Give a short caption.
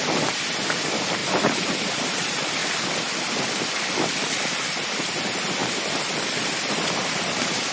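Water rushing steadily through a breach in a beaver dam and spilling over its crest. Brief knocks and splashes break through now and then as sticks are pulled out of the dam.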